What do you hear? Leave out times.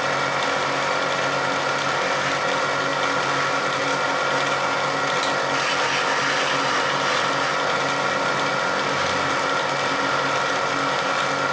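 A small motor-driven wood lathe runs steadily while a hand chisel scrapes and cuts a spinning wooden spindle.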